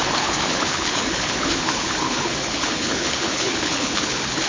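Steady rushing water of a swimming pool, with faint voices in the background.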